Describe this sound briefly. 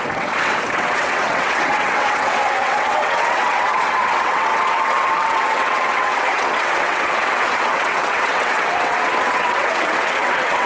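Audience applauding steadily, a hall full of clapping.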